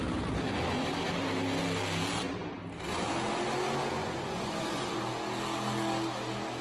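Monster truck engine revving as the truck spins on the dirt arena floor, the revs rising and falling, with a brief drop-out about two and a half seconds in.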